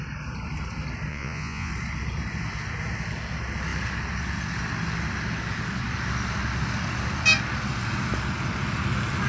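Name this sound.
rumble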